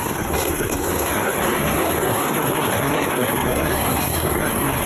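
Heavy steel chain being dragged over concrete and dirt by a dog pulling it, a continuous scraping rattle.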